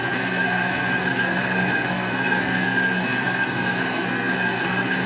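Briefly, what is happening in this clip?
A steady droning hum with several held tones, unchanging in level.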